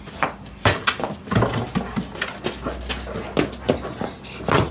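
A dog and a player tussling over a basketball on paving: irregular knocks and scuffs of the ball, paws and shoes, with a pair of sharper knocks near the end. There are sounds from the dog mixed in as it goes after the ball.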